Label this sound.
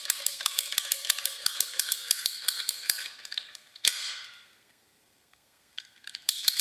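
hose cutter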